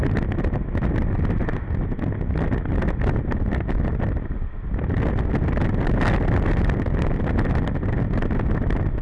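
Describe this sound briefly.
Wind buffeting the microphone of a camera on a moving motor scooter, with the scooter's engine running beneath.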